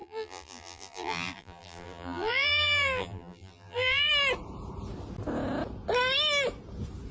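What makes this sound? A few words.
cat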